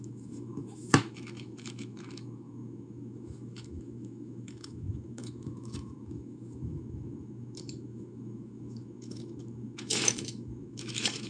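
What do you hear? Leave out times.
Plastic Lego pieces clicking and clattering as they are handled during a build.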